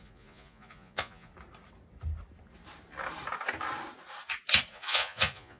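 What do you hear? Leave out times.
Handling noise from a Saigo M590 airsoft shotgun being worked apart by gloved hands.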